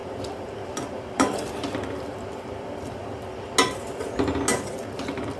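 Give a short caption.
Perforated steel ladle stirring potato cubes in a simmering tomato masala in a kadai.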